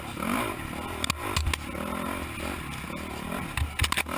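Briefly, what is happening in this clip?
Dirt bike engine running and revving up and down as the bike is ridden over a rough dirt trail, heard from on the bike.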